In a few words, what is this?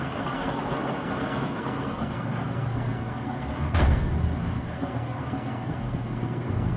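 hum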